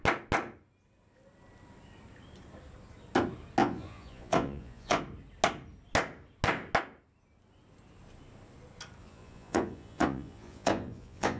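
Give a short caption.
Hammer striking the screws of a steel butt hinge into a wooden door frame.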